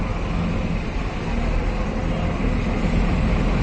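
Steady motor-vehicle running noise with a low engine rumble, the sound of street traffic.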